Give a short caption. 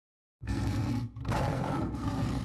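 A lion roaring.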